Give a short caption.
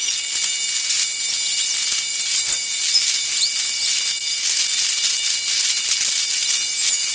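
Steady high-pitched hiss with dense crackling clicks, a few thin steady whistling tones and brief chirps: ambient quayside sound sped up with the time-lapse.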